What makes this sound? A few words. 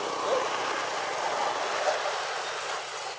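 macaque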